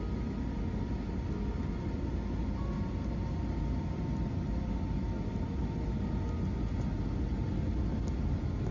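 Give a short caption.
Steady low rumble of jet engines and rushing air inside an Airbus airliner's cabin in flight, with a faint steady hum.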